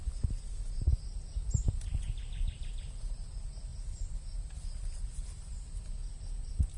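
Outdoor garden ambience: a low rumble with a few knocks, typical of wind and handling on a phone microphone as sweet potato tops are picked. Over it there is a faint steady high insect whine, and a short rapid trill about one and a half seconds in.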